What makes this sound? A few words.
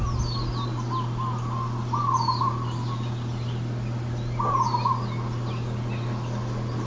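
birds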